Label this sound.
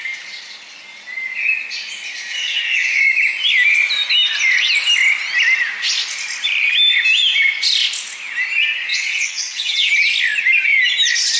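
birds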